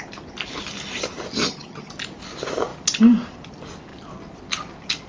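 Close-miked eating: wet chewing, lip smacks and bites of watermelon and fried chicken, in a string of short irregular clicks. A brief hummed 'mm' comes about three seconds in.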